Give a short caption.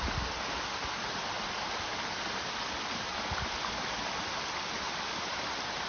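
Small waterfall spilling over a rock ledge into a shallow pool: a steady, even rush and splash of falling water.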